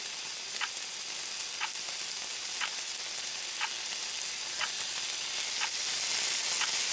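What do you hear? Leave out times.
An egg frying in a small pan.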